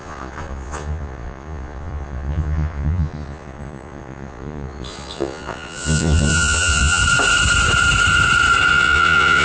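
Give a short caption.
R211A subway train starting to move out of the station.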